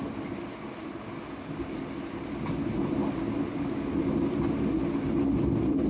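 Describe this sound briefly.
Steady rain during a thunderstorm, with two long rolls of thunder.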